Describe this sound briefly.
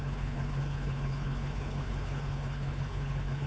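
A steady low hum of an idling engine, unchanging throughout, with a few faint clicks scattered through it.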